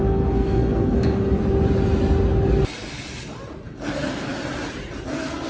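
Electric walk-behind pallet stacker running with a steady whine and rumble as it rolls a loaded wire cage. The whine cuts off sharply about three seconds in, leaving quieter handling noise and faint voices.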